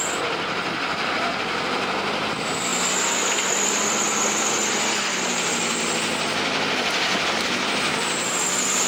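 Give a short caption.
JCB backhoe loader's diesel engine running under load.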